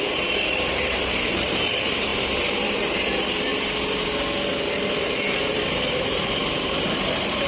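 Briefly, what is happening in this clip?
A steady engine or motor drone with an even hum, holding at one level without revving or breaks.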